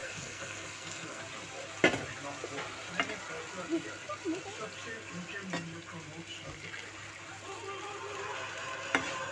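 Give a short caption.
Small fish and onions sizzling in hot oil in a kadhai, with a metal spatula stirring and clicking against the pan a few times.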